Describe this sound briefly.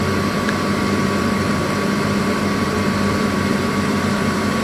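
Panasonic microwave oven running mid-cycle: a steady hum with a thin, constant higher whine and a few faint scattered ticks.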